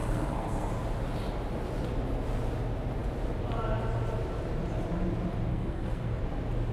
Sound effects > Human sounds and actions
Museum ambience - Washington DC National Gallery of Art
Museum ambience of the national Gallery of Art in Washington DC. People passing by, conversations, lots of room reverb in different sized rooms, including an atrium at the beginning. Stereo ORTF
gallery, Room, Ambience, reverb, Ambiance, echo, museum